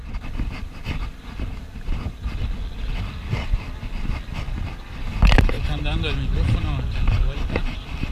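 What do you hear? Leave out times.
Outdoor ambience recorded while walking, with a dense, uneven low rumble and people's voices nearby.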